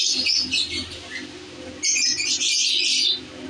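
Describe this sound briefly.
Lovebirds chattering in a cage: shrill, dense twittering and squawking in long runs broken by short pauses, several birds calling at once. A faint steady hum sits underneath.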